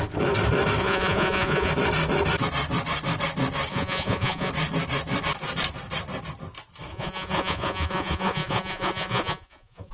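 Wood being sawn by hand: fast, even back-and-forth strokes that falter briefly about seven seconds in and stop shortly before the end.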